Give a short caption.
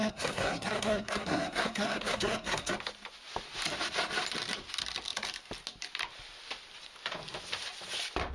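A bow saw cutting through a weathered wooden plank, rasping in quick back-and-forth strokes.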